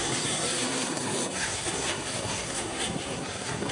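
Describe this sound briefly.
Freight train wagons rolling past on the rails, wheels clacking with a thin high squeal.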